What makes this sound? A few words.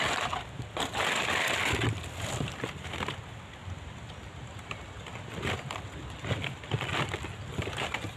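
rustling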